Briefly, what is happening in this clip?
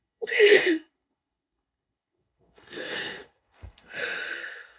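A woman crying: three sobbing gasps.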